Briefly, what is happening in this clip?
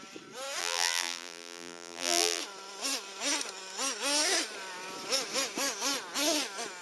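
Traxxas T-Maxx nitro RC truck's modified 3.3 two-stroke glow engine, with a drilled-out resonator pipe, revving up and down in quick bursts as the truck is driven hard.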